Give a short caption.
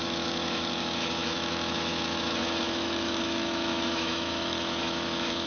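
Stihl KM130 combi-engine, a small 4-MIX petrol engine, running at steady full speed with a string-trimmer head. Its twisted Tornado alucut line whirs as it cuts grass along a paving-slab edge, with a few short clicks along the way.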